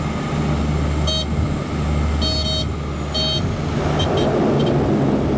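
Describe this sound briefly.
Seaplane propeller engine droning steadily, heard from inside the cabin.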